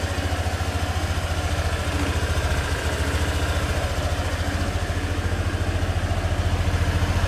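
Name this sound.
scooter engine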